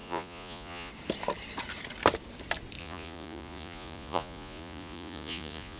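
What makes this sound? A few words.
fish handling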